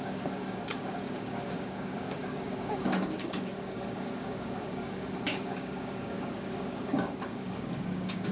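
Steady drone of a commercial prawn boat's engine and deck machinery, with a few sharp knocks and clatters as crewmen handle wire-mesh prawn traps on deck.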